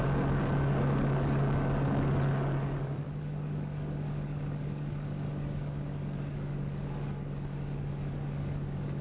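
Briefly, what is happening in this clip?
Light sport aircraft's piston engine and propeller droning steadily in flight, as heard inside the cockpit.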